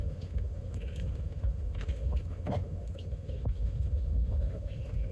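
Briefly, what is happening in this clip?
Muscovy ducklings dabbling and paddling in shallow pond water, with small splashes and clicks, and brief high peeps now and then.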